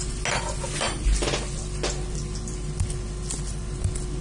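Kitchen handling sounds as fish pieces are turned in balsamic marinade in a ceramic bowl: a handful of light, scattered clicks and knocks against the bowl.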